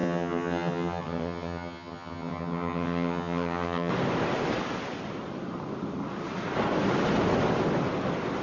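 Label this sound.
motorcycle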